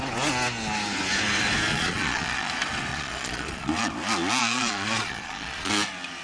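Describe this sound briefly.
Motocross bike on a dirt track, its engine revving up and down again and again, the pitch rising as it accelerates and dropping as the rider shifts and backs off.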